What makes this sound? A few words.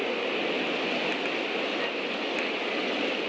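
background noise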